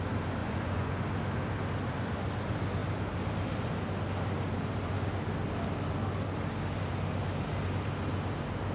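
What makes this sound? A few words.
boat engine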